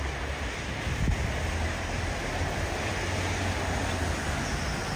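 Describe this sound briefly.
Fast-flowing floodwater rushing in a swollen channel, a steady noisy wash of water.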